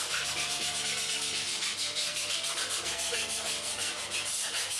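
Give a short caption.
Stiff bristle paintbrush scrubbed quickly back and forth across a stretched canvas, spreading and blending oil paint.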